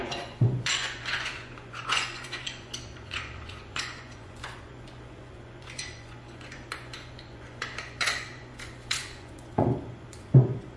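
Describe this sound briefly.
Irregular sharp cracks and clicks, in clusters with short pauses, from king crab leg shells being cracked open and handled.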